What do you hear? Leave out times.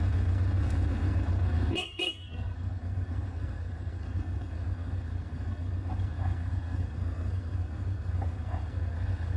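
Suzuki GSX750S3 Katana's air-cooled inline-four engine idling.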